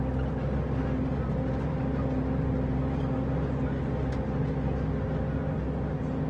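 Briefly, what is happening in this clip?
International truck's Cummins N14 diesel engine running, heard from inside the cab while driving in traffic.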